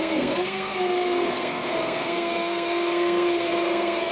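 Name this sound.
cordless drill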